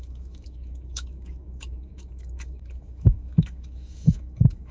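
Chewing and faint mouth clicks of people eating chicken wings over a steady low hum. From about three seconds in come strong deep thumps in pairs, about a third of a second apart, with a short hiss between them.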